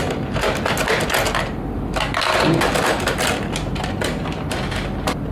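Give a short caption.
Battery-operated panda coin bank at work: bursts of rapid plastic clicking and rattling.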